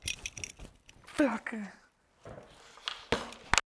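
Scattered knocks and rustles as a small hand-held object is thrown across a small room, with a short falling vocal sound near the middle and two sharp clicks near the end before the sound cuts off abruptly.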